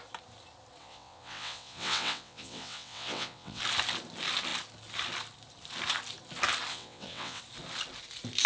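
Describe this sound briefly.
Ground pork and beef patty mixture being squished and kneaded by a gloved hand in a glass bowl.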